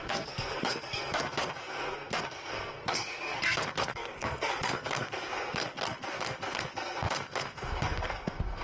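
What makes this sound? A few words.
pistol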